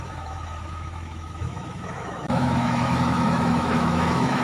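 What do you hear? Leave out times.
JCB 3DX backhoe loader's diesel engine running steadily.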